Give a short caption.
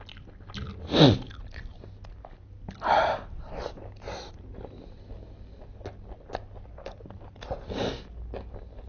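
Close-up chewing and lip-smacking of a person eating curried boiled eggs and chicken by hand, with many small wet clicks and a few louder smacks or slurps spread through.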